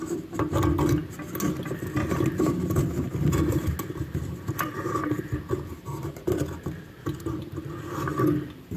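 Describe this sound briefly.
A plastic pendant-light adapter being screwed by hand into a recessed can light's bulb socket, with its cord handled.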